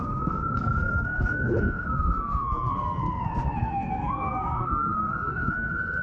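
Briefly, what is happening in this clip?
A siren wailing.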